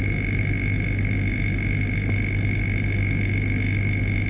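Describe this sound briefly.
Vacuum pump of an investing machine running steadily while a flask of wet investment plaster is degassed under vacuum. It is a constant hum with a steady high whine over it.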